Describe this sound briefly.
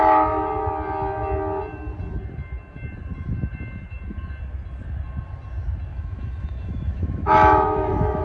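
Amtrak diesel locomotive's multi-chime air horn sounding for a grade crossing as the train approaches.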